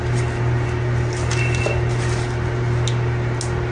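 Steady low hum with a few faint clicks and scrapes of a box cutter slicing the tape on a small cardboard box.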